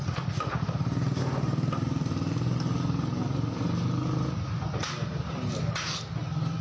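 Motorcycle engine idling steadily while a mechanic works on its carburettor, with a few sharp clicks about four and a half and six seconds in.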